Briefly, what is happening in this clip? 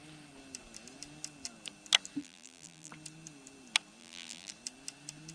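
Scattered light ticks and three sharper clicks over a faint hum whose pitch wavers slowly up and down.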